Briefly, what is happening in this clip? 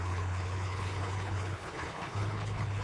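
Heavy diesel earthmoving machinery running.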